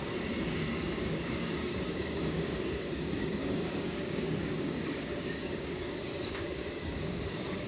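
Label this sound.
train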